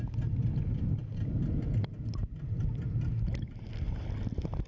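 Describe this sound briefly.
Muffled underwater rumble picked up by a camera underwater.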